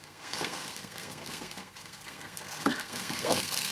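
Plastic packaging bag crinkling and rustling, with cardboard scraping, as a plastic-wrapped vacuum cleaner body and hose are pulled out of a cardboard box. There are a few sharper rustles near the end.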